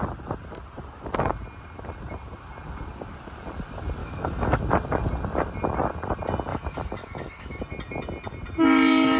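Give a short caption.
Diesel locomotive horn on an approaching train sounding two long blasts of several tones at once for a grade crossing.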